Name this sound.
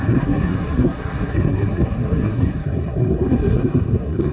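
car engine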